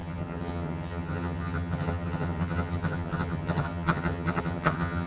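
Fingers handling the paper pages of a picture book held close to the microphone: a run of quick, irregular light taps and clicks starting about a second in and stopping near the end.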